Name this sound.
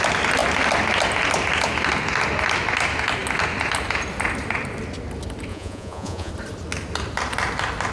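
applause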